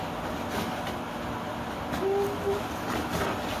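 Paper and a cardboard box being handled: a few soft rustles and taps as a taped sheet of paper is pressed onto the side of the box. A brief faint tone sounds about halfway through.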